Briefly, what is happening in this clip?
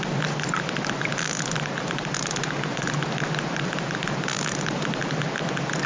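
Hydrophone recording of a baby sperm whale: constant fine clicking.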